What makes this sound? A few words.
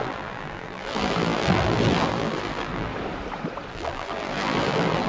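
waves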